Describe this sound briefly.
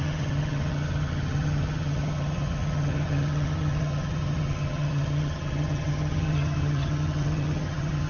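Engine of a piece of work-site machinery idling steadily.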